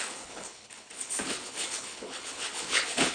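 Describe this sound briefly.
A cardboard shipping box being opened by hand.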